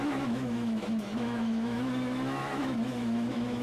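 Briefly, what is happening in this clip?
Peugeot 306 Maxi rally car's naturally aspirated 2.0-litre four-cylinder engine, heard from inside the cockpit while it is driven flat out. The revs climb and drop again and again.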